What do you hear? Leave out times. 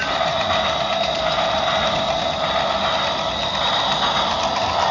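A battery-powered toy train running: its small electric motor whines steadily over a fast, even clicking of gears.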